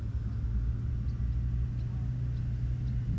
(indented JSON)
{
  "title": "Green Ln, Malton, UK - Combine harvesting ...",
  "date": "2017-08-21 12:00:00",
  "description": "Combine harvesting ... plus the movement of tractors and trailers ... open lavalier mics clipped to sandwich box ...",
  "latitude": "54.13",
  "longitude": "-0.55",
  "altitude": "81",
  "timezone": "Europe/London"
}